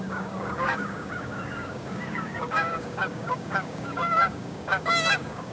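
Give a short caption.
A large flock of geese honking in flight.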